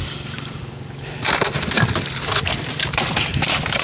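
Irregular clattering and rustling of a plastic-mesh fish trap being handled, starting about one and a half seconds in and growing louder near the end, over a steady low hum.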